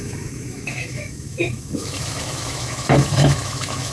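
Chicken curry cooking down in a covered clay handi, a faint steady hiss of simmering, sizzling masala. Just after three seconds in, two sharp knocks from the clay lid being lifted.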